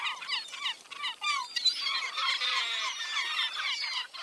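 A flock of birds chirping and calling: many short, quick calls that overlap, most of them falling in pitch, heard faintly.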